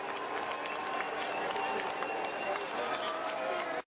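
Ballpark crowd in the stands: many voices shouting and calling out over a general din, with scattered hand claps.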